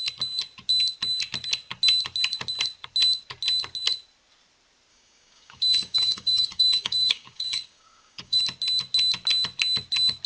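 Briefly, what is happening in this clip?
Small piezo buzzer giving a short high beep each time a button on a 12-button matrix keypad is pressed, signalling that the microcontroller has recognised the press. Each beep comes with the click of a key.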